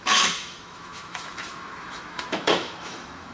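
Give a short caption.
Tool-on-metal noise from a car's rear suspension as the shock bolt is worked out.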